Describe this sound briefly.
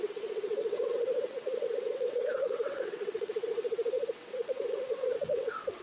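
Male black grouse bubbling in lek display: a continuous low, rapidly pulsing cooing chorus.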